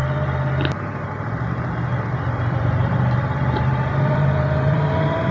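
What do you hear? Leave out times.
Motorcycle engine running at a steady speed, heard from a camera on the bike.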